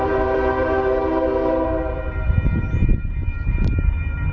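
Union Pacific diesel locomotive sounding its multi-note air horn in one long blast of about two and a half seconds as it approaches at the head of a freight train, over the low rumble of the train.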